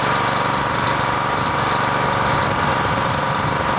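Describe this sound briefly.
Small gasoline engine on a towable backhoe running steadily at an even speed, with a constant whine over the engine note.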